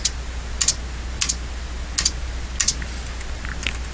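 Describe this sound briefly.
Computer keyboard keys being pressed.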